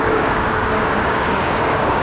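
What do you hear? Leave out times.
Jet airliner engine noise: a steady rush with a held humming tone.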